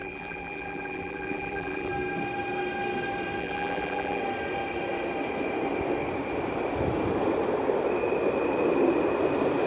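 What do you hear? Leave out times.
Stadler FLIRT electric multiple unit (PKP Intercity ED160) pulling away.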